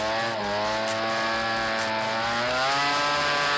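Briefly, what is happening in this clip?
Piaggio NRG 50cc two-stroke scooter engine, fitted with a Polini variator kit and Leovince ZX exhaust, accelerating hard from a standstill at full throttle.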